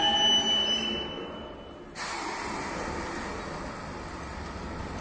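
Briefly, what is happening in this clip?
Metro train braking to a stop at the platform, its brakes and wheels squealing in several steady high tones that fade away as it comes to rest.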